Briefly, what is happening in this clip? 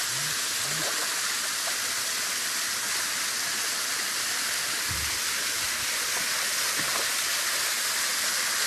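Small waterfall spilling down a rock face: a steady, even rush of falling water.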